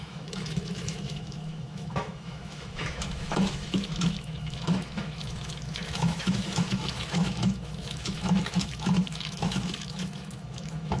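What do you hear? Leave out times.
Cooked macaroni stirred into cheese sauce in a slow cooker's metal pot with a silicone spatula: wet stirring with scattered knocks of the spatula against the pot.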